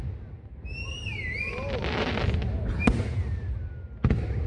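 Aerial fireworks shells bursting, with two sharp bangs about a second apart in the second half over a steady low rumble.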